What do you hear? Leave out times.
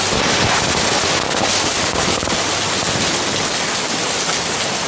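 Steady hiss of rain.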